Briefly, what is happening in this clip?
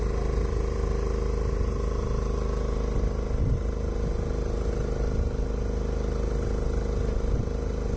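An engine aboard a fishing boat running steadily at idle, a constant low drone with a few faint knocks.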